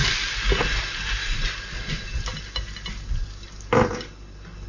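Hot crab and abalone mixture being scraped out of a non-stick frying pan onto a tortilla, with a faint sizzle that fades and light scraping clicks. A sharper knock about four seconds in.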